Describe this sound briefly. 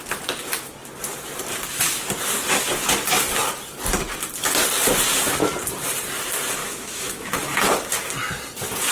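Packing tape and cardboard being slit with a small knife.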